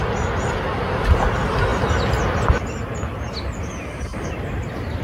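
Woodland birds chirping and singing faintly over a steady rushing hiss, which drops away a little under three seconds in. Two soft thumps come through, the louder just before the hiss fades.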